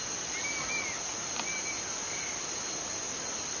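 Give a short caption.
Forest ambience: a steady high-pitched insect drone.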